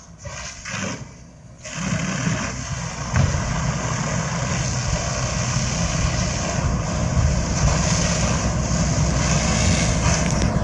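A heavy vehicle's engine running steadily, with a strong hiss over it, comes in about one and a half seconds in after a quieter start. A sharp click is heard about three and a half seconds in.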